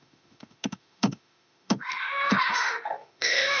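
A few sharp computer key clicks while PowerPoint slides are skipped forward. They are followed by about a second of rushing noise, and another short rush just before the end.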